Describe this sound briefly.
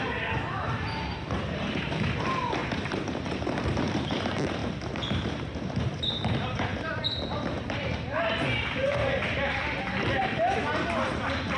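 A basketball bouncing on a gym floor during play, under the voices of players and spectators.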